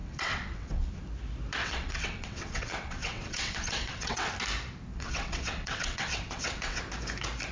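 A large deck of tarot cards shuffled by hand, a dense, quick run of soft flicks and slaps from about one and a half seconds in, after a single sharp click near the start, with a card laid down on a wooden table.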